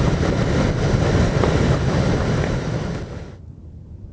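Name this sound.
car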